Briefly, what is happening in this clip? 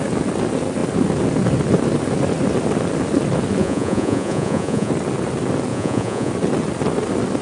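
Heavy rain falling, a steady, even rushing noise with a low, full body.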